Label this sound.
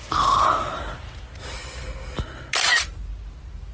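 camera shutter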